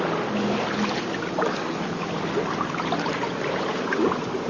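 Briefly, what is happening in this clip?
Water rushing and splashing along a sailboat's hull under sail, with wind blowing on the microphone.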